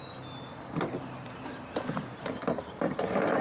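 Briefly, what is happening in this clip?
Scattered metal clinks, clicks and knocks from a small OHV engine's cylinder head and its valve parts being handled and turned over.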